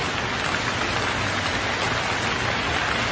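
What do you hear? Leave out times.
Steady, even rain falling.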